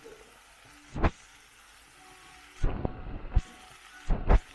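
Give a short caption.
Chopped watermelon-rind cubes tipped from a plastic cutting board into a frying pan, with a faint sizzle underneath.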